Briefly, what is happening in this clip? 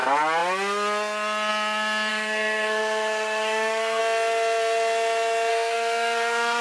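Tuned Yamaha Aerox two-stroke scooter engine on a roller dyno. It gives a few quick throttle blips.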